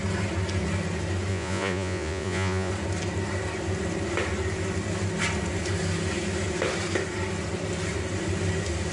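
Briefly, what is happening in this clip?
Rotary chekku oil press grinding groundnuts for oil: a steady low hum of the turning pestle and drive.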